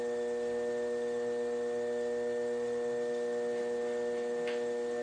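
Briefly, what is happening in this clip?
Electric potter's wheel motor running at a constant speed, a steady electric hum.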